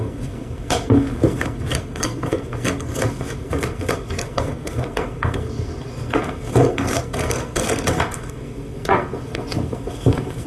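Plastic clicking and rattling from a Ryobi string trimmer's bump-feed head as the bump knob is twisted off and the spool is taken out: a steady string of small clicks with a few louder knocks.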